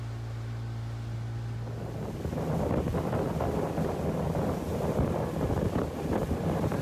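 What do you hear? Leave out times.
Small boat's outboard motor running steadily under way.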